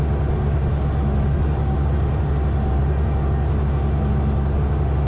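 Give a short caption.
Oliver Super 77 tractor's six-cylinder engine running steadily at an even speed while pulling a corn planter across the field, heard close to its upright exhaust stack.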